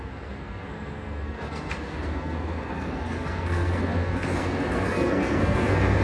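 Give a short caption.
Class 230 'Ludmilla' diesel locomotive 230 077 passing close under power.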